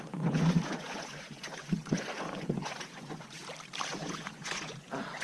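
Hooked smallmouth bass thrashing and splashing at the surface beside a kayak in irregular bursts as it is brought to the landing net.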